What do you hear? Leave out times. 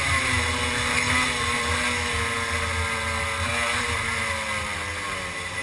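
Two-stroke racing kart engine heard onboard at race speed, its pitch rising as it accelerates on the straights and falling as it slows into corners, several times over.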